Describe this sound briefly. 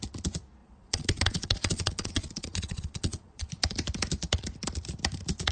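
Rapid computer keyboard typing, dense clicking in several runs broken by brief pauses.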